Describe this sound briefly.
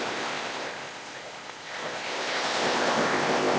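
Small sea waves breaking on a pebble beach.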